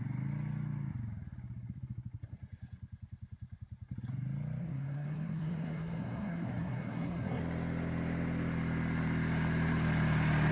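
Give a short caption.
Polaris 570 ATV engine running as it pushes a snow plow blade, its pitch rising and falling as the rider eases off and gets back on the throttle.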